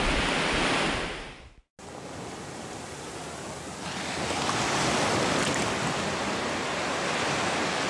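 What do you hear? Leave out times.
Ocean surf breaking and washing onto a sandy beach, a steady rush of noise mixed with wind.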